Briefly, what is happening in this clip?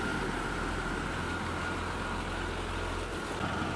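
Heavy road-paving machinery running steadily.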